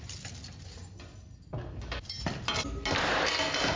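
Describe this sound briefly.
Several bursts of clinking, rattling noise full of sharp clicks.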